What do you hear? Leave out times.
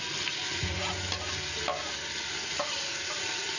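Marinated chicken sizzling and spitting as it drops into hot ghee in an aluminium pot, with sharp clicks and scrapes from a spatula scraping it out of the bowl.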